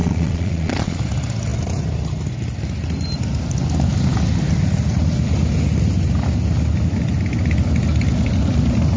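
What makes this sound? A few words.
motorcycle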